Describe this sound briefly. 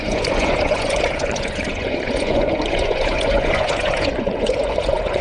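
Water rushing and bubbling steadily past a GoPro camera housing held underwater from a moving boat.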